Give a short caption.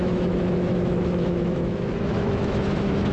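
Mercury Pro XS outboard motor running at planing speed, a steady engine note over the rush of water and wind.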